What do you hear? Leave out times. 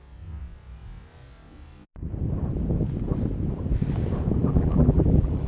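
Wind buffeting the camera microphone in gusts.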